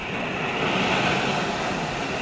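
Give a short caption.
Sea surf washing in on the film soundtrack.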